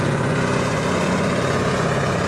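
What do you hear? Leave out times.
Scania V8 diesel truck engine running steadily at low revs as the bonneted tractor unit pulls slowly away.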